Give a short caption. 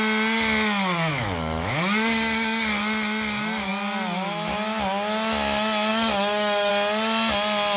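Two-stroke Stihl chainsaw running at high throttle and cutting through a large post oak log.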